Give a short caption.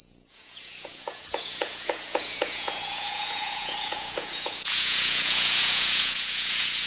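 Insects trilling.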